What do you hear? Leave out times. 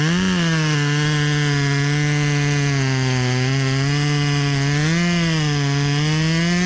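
Chainsaw running at high revs.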